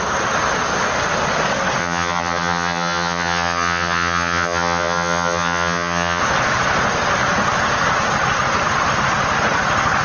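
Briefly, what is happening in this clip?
Engine-driven corn sheller running at a steady speed while it shells unhusked ears, making an even, unbroken machine noise.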